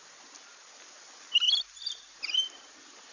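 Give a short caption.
Rainbow lorikeet giving harsh calls.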